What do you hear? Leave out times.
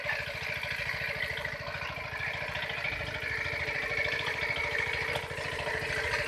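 A homemade mini tractor's 4.5 HP single-cylinder diesel engine runs steadily while the tractor pulls a cultivator between crop rows.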